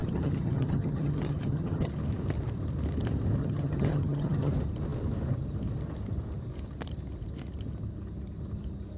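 A car driving over a rough, unpaved dirt track, heard from inside the cabin: a low rumble of engine and tyres with irregular knocks and crunches from stones and ruts, easing slightly over the last few seconds.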